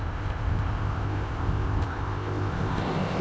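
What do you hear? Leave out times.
Street traffic.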